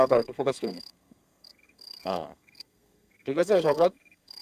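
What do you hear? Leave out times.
Crickets chirping, a steady high trill that stops and starts, with short pulsed chirps. Several brief bursts of a human voice come over them and are louder.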